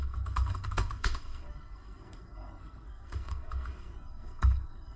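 Typing on a computer keyboard: irregular keystrokes, a quick run of them in the first second or so, then scattered single taps, each key with a dull thud under the click.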